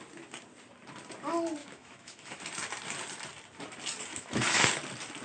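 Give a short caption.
Clear plastic packaging crinkling and rustling as packets of clothing are handled and opened.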